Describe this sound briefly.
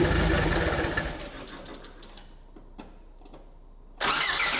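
Turbocharged Škoda Felicia 1.3 pushrod four-cylinder on its first start with the turbo fitted, running on an open, unfinished exhaust. It runs briefly and goes quiet.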